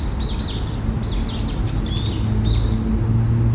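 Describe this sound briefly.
Birds chirping and twittering in several bursts of quick, high calls, over a steady low background rumble.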